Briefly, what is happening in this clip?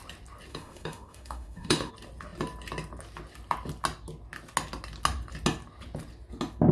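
Metal spoon stirring a thick spiced yogurt marinade in a glass mixing bowl.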